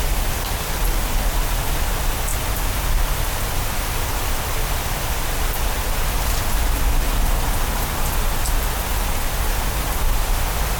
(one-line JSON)
{"title": "Dorridge, West Midlands, UK - Garden 10", "date": "2013-08-13 12:00:00", "description": "3 minute recording of my back garden recorded on a Yamaha Pocketrak", "latitude": "52.38", "longitude": "-1.76", "altitude": "129", "timezone": "Europe/London"}